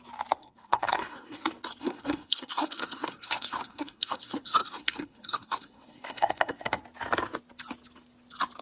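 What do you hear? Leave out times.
Close-miked biting, crunching and chewing of colored ice, with sharp irregular crackles and crunches throughout.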